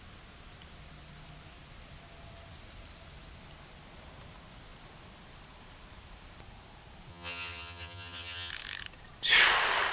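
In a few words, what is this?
fishing reel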